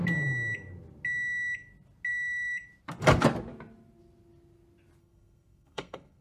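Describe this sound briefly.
Microwave oven running with a low hum that winds down as the cycle ends.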